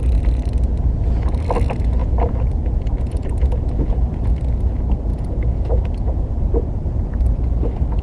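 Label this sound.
fishing reel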